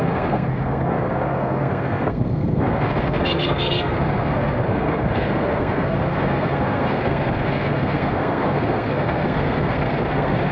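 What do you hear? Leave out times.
Wind rushing over the microphone and a steady engine drone from a vehicle travelling along a road.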